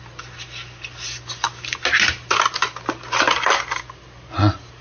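Packaging being handled during an unboxing: a run of crinkly rustles and sharp clicks about two to four seconds in, then a dull thump near the end.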